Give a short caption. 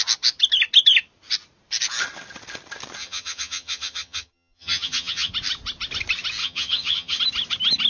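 Sooty-headed bulbuls chirping rapidly and continuously.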